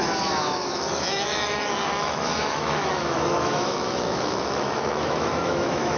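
Several small motorbikes revving hard and accelerating together down a drag strip, their engine notes overlapping and repeatedly rising and falling in pitch as they run up through the gears.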